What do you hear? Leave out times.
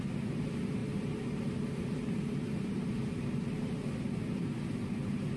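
Tractor engine running steadily under load, heard from inside the cab, with the combine harvesting alongside.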